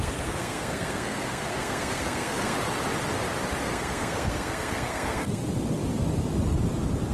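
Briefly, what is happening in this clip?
Ocean surf washing up a sandy beach, with wind buffeting the microphone in low thumps.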